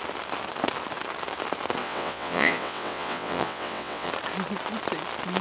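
Rain pattering steadily on a tent's fabric, a dense patter of small taps, with a spoon stirring in a metal mug and one louder clink about two and a half seconds in.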